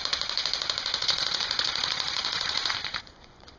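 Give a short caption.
Airsoft electric guns (AEGs) with metal gearboxes firing on full auto.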